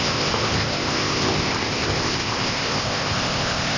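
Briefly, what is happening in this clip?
Tioronda Falls on Fishkill Creek: water pouring over a rock ledge into white water, a loud steady rush.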